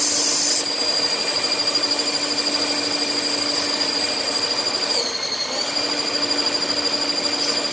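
Haas TL-1 CNC lathe spindle running while a turning tool cuts an AR-15 barrel blank, a steady machining sound with a high whine. The whine dips in pitch briefly about five and a half seconds in and then returns.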